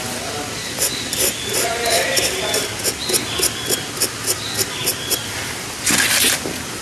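Small knife scraping and pressing wet sand-cement paste in short quick strokes, about four a second, then a louder brief noise about five and a half seconds in.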